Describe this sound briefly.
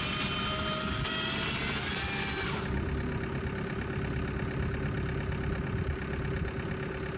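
A saw cuts through a standing tree trunk.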